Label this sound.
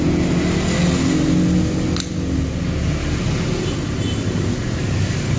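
phone back cover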